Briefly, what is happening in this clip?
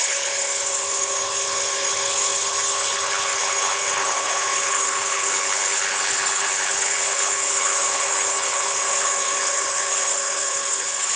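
EXI 450 SE electric RC helicopter hovering: a steady high-pitched whine from the motor and gear drive, with the rush of the spinning rotor blades.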